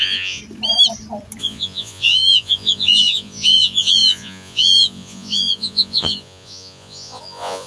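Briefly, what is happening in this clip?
Young Silkie Serama bantam chickens peeping: many short, high chirps in quick runs.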